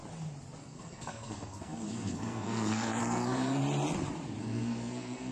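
A rally car's engine at full throttle, drawing closer: the pitch climbs, drops sharply at a gear change about halfway through, when it is loudest, then climbs again.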